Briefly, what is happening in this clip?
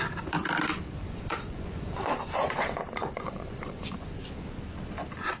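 Toy food set being handled: a wooden toy knife, toy fruit and vegetable pieces and a plastic cutting board knock, click and scrape against each other and a wooden tray in irregular bursts.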